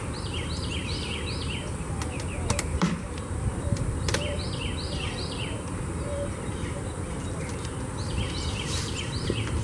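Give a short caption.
A songbird singing in repeated short chirping phrases over bees buzzing at an opened hive.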